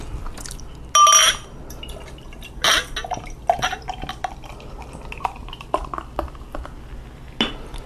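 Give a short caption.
Glass clinks and knocks as a brown glass beer bottle and a stemmed beer glass are handled on a table.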